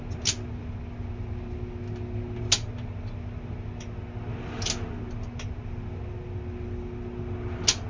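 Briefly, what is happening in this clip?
Lasko box fan, its motor rewired with a switch so it can run in reverse, running with a steady hum and air rush, broken by several sharp clicks.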